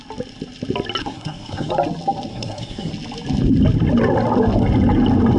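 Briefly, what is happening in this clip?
Scuba regulator breathing underwater.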